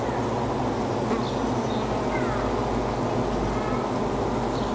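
Dense, steady buzzing of a swarm of bees, with faint high chirps above it now and then.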